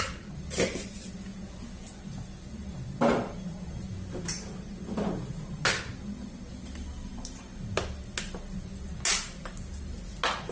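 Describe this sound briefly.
Scattered clicks and knocks of containers and utensils being handled and set down on a kitchen counter.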